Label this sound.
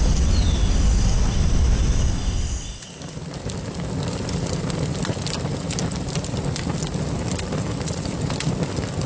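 crickets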